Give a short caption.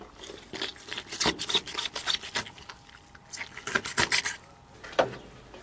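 Knives cutting up raw chicken on a wooden cutting board: irregular knocks of the blade on the board between short scraping and wet rubbing sounds as the meat is sliced and handled.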